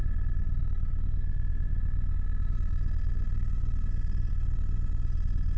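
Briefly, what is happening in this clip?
Inside the cabin of a flying AS350 Écureuil single-engine helicopter: loud, steady rotor and turbine noise, a deep rumble with a steady high whine over it.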